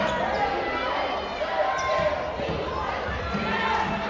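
Game sounds of live basketball play in an arena: the ball being dribbled and sneakers squeaking on the hardwood court, over crowd noise and indistinct voices.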